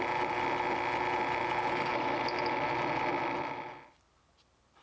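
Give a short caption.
A benchtop drill press runs steadily as its bit bores through a mesquite handle scale on a steel knife tang.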